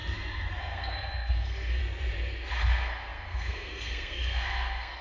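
Basketball bouncing on a gym floor during play, with background voices and scattered short knocks.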